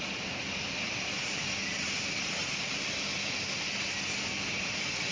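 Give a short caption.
Steady hum and hiss of factory machinery running, with a low steady drone underneath and short high hisses now and then.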